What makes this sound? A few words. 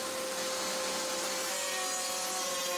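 drill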